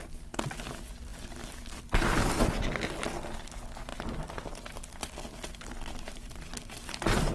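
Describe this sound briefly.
Hands crushing and crumbling a bowl of broken-up gym chalk: a continuous soft crunching and crackling of compacted powder and chunks giving way between the fingers, with louder crunches now and then.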